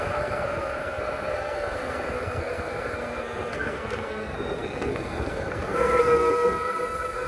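SYL-08 V3 electric mountainboard riding off-road: the electric motors whine over a steady rumble of the tyres and wind. The whine slowly falls in pitch, then comes back louder and stronger about five and a half seconds in, as the board speeds up.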